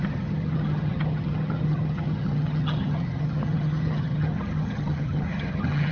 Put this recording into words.
klangrätsel eines motorradgeschäfts - und sound erkannt ? soundmap nrw: topographic field recordings, social ambiences